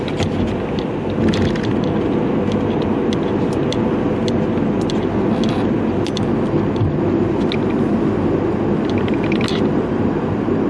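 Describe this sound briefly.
Steady road noise inside a moving car's cabin, with frequent irregular clicks and rattles from the camera's hanging strap knocking about.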